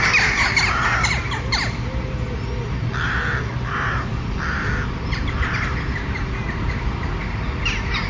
Halesworth market town; sounds of summer through the attic skylight - Roosting rooks flock high above and swifts scream as dusk falls
The darkening evening. Rooks fly back to their roost in flocks of hundreds, maybe thousands. The town gradually quietens after a unusually hummy vehicle (maybe agricultural) passes slowly into the distance.
East of England, England, United Kingdom, 18 July 2021